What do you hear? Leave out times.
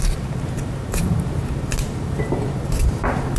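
Small paring knife cutting through raw garlic cloves held in the hand.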